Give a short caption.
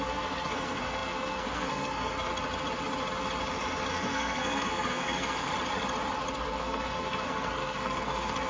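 Wood lathe running with a steady hum while a hand-held turning chisel cuts a spinning pine blank.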